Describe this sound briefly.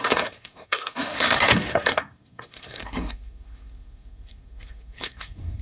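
Toy packaging being torn open.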